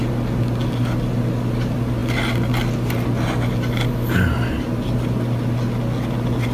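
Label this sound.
plastic cup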